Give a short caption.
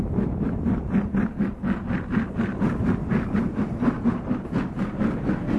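LMS Jubilee Class 45699 'Galatea', a three-cylinder 4-6-0 steam locomotive, moving slowly.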